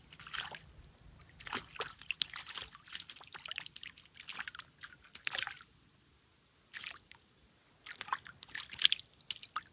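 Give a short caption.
A small hooked fish splashing and thrashing at the water's surface as it is played in on a float rod, in a run of short splashy bursts.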